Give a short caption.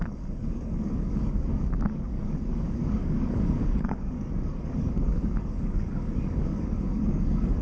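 Wind rushing over a handlebar-mounted camera's microphone on a road bike at riding speed, mixed with tyre and road rumble, with a few light clicks.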